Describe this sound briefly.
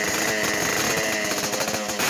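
Yamaha RX-King's two-stroke single-cylinder engine with a racing exhaust, revved on the stand: held at high revs.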